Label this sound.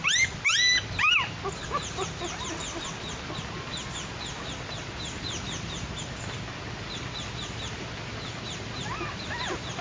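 animal call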